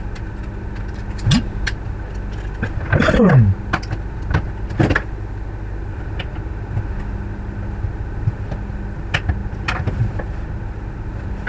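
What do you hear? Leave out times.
Scattered clicks and knocks of a car's plastic climate-control unit being handled and pried apart.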